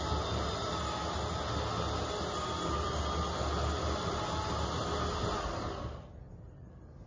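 Chainsaw running steadily with a faint high whine, then winding down and stopping about five and a half seconds in.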